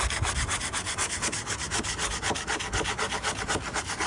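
Plastic scraper scraping clearcoat, softened by aircraft remover, off an Airstream's polished aluminium skin in rapid short strokes, several a second.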